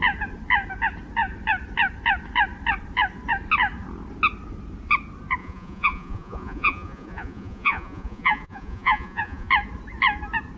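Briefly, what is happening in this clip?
Eurasian coot (sâm cầm) calls in a recording used as a lure for night bird trapping.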